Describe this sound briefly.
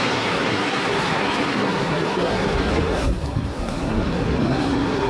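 Loud, continuous roadside traffic noise.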